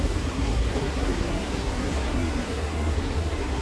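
Steady low rumbling background noise, with faint rustling of heavy black curtain fabric as it is lifted and handled.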